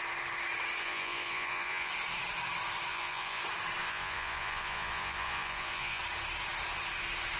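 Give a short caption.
Garden hose spray nozzle hissing steadily as a fine spray of water falls on leafy shrubs.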